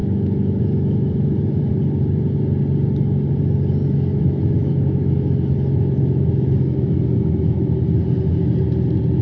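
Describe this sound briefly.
Lamborghini Urus twin-turbo V8 heard from inside the cabin with road and tyre noise, its note sinking slowly as the car slows.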